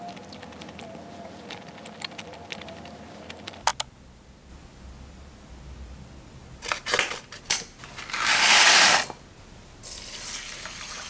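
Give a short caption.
Uncooked rice poured from a bag into an empty glass bowl: a few scattered ticks of grains hitting the glass.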